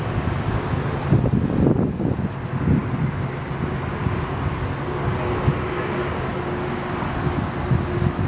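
Outdoor background noise with wind buffeting the microphone in irregular gusts, then a faint steady hum from about two and a half seconds in.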